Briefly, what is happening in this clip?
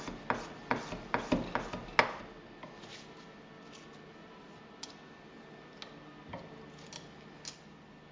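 Bagpipe reed gouger cutting cane.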